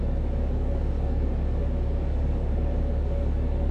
Świnoujście, Polska - Ferry Tales
Zoom F6, Superlux S502, Rode NTG4. Karsibor 4 Ferry on the go. Karsibór ferry is one of my very first and intimate noise experiences. Since next summer it will be shut down. So I decided to record it as extensibely as much as posiible and prepare VR sound experience. This is one of first day (night) recordings. Hot and calm august nigth, no people, empty ferry.
Just before the Ferry stops running (someday in 06.2023) I would like to arrange a festival of listening to it. Stay tuned.
województwo zachodniopomorskie, Polska, 9 August 2022, 23:54